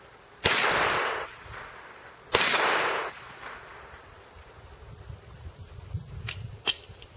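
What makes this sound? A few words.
pistol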